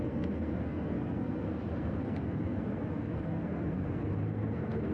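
Parked Metrolink diesel locomotives idling, a steady low drone.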